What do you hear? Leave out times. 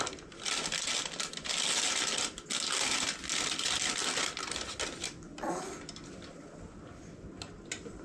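Packaging crinkling and rustling as it is handled, in two spells of rough bursts with a few small clicks in the quieter stretch between.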